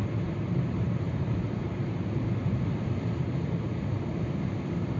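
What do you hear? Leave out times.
Steady low rumble of a car's tyres and engine, heard inside the cabin as it drives at an even speed through a long road tunnel.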